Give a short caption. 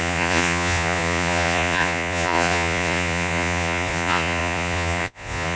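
Prawns, fish cake and beef frying in chilli sambal in a wok, sizzling steadily while a wooden spatula stirs, with several sharp knocks and scrapes of the spatula against the pan.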